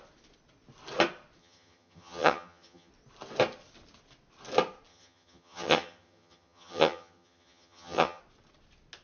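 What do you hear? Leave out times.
Knife cutting through the fine bamboo ribs around the edge of a Chidori-type Miyako uchiwa fan.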